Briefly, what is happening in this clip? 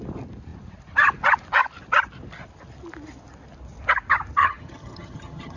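Small dog yapping in quick runs of high, sharp barks.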